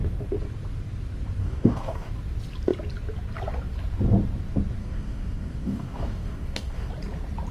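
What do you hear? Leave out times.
Gentle water trickles and small splashes around a plastic sit-on-top kayak gliding on a still river.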